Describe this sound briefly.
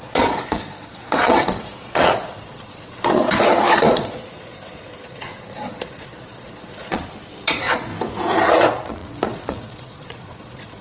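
A metal slotted spoon stirs and scrapes thick grated-carrot halwa around a steel pot in a series of irregular strokes.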